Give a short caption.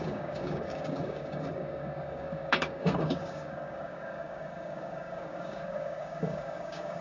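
Potter's wheel running with a steady hum while a cutting wire is drawn under a freshly thrown clay plate and the plate is lifted off the wheel head, with a few knocks and handling sounds.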